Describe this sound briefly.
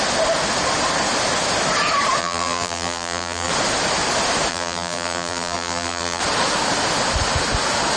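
Waterfall: a steady rush of falling water.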